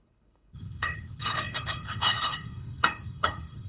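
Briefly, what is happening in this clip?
Metal spoon clinking and scraping against a metal cooking pot as chicken in broth is stirred and ladled, in scattered irregular knocks.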